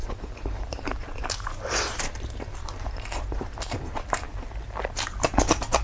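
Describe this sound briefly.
Close-up mouth sounds of eating spicy black bean noodles: wet chewing and slurping.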